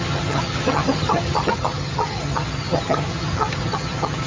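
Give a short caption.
Young roosters clucking: faint, short clucks scattered throughout.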